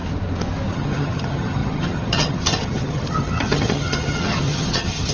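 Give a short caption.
Food frying and sizzling on a street vendor's flat griddle, with scattered sharp clicks and scrapes like a metal spatula working the griddle. A steady low hum runs underneath.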